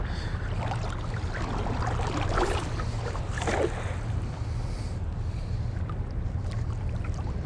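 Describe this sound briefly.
Steady low wind rumble on the microphone over a wash of water noise.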